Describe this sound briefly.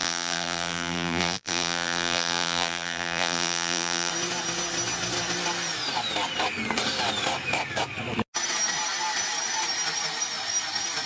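Handheld angle grinder with a sanding disc sanding a wooden knife handle: a high motor whine that sags in pitch each time the disc is pressed into the wood and climbs back as it is eased off, several times over.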